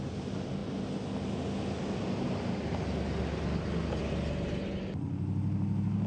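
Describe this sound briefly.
Off-road vehicles driving past on a dirt and gravel road, engines running under tyre and road noise. First a lifted 4x4 van goes by with a rough, noisy sound.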